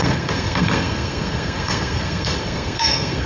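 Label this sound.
thread on nails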